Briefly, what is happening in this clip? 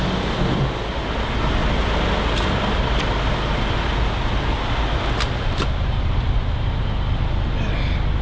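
Diesel engine of a 1984 Peterbilt 362 cabover semi, heard from inside the cab as the truck pulls away from a toll booth, with road noise and a few sharp clicks.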